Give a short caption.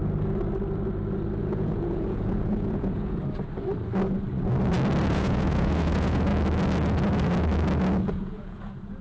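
Outboard engines of an RNLI inshore lifeboat running steadily at low speed.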